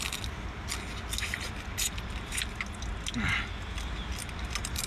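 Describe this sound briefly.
Cooked crab being pulled apart by hand, its shell cracking and snapping in many sharp clicks, with eating sounds, over a steady low rumble.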